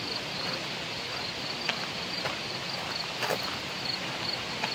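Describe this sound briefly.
Steady rush of water in a gorge.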